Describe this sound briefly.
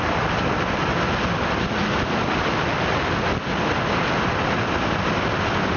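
Steady, loud rush of airflow over the onboard camera's microphone of an FPV Raptor model plane in flight, the motor and propeller buried in it.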